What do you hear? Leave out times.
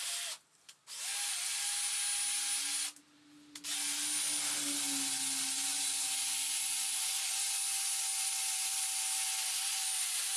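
Small handheld rotary power tool with an abrasive pad grinding the cast-iron top deck of a Chevy small-block engine block to smooth it, a steady whine over a hiss of abrasive on metal.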